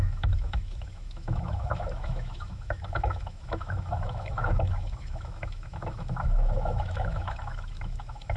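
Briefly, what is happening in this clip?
Kayak paddling: the paddle blades dip and splash in the water in irregular bouts, over a low rumble, with a few sharp knocks against the hull.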